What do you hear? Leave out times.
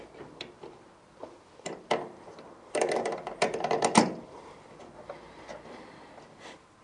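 Hand tools clicking and knocking on metal as the lower mounting bolt of a Vespa GTS300's rear shock absorber is undone with a socket wrench.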